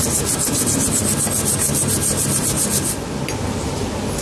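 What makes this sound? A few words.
toothbrush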